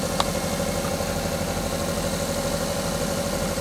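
WAECO compressor-type truck parking air conditioner running: a steady hum with a fast low pulsing under a steady mid-pitched tone. A small click about half a second in.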